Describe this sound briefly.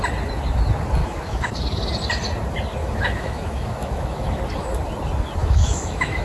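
Outdoor ambience.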